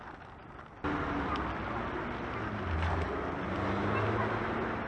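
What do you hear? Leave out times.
Riding noise from an Oxelo Town 9 EF V2 kick scooter on a city sidewalk: a steady rolling rumble mixed with street traffic.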